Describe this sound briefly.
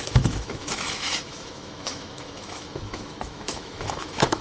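Plastic shrink-wrap torn off a trading-card blaster box and foil card packs crinkling and ripping open by hand: a long string of irregular crinkles and tears, with a few louder rips among them.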